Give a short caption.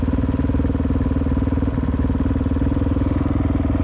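Honda XR650R's big single-cylinder four-stroke engine running steadily at low revs, near idle.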